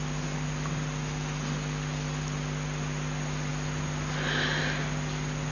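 Steady electrical hum with a faint hiss, with no speech. A faint, brief sound comes about four seconds in.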